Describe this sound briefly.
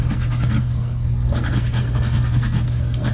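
Scratch-off lottery ticket being scraped with a round scratcher tool: quick repeated scratching strokes over a steady low hum.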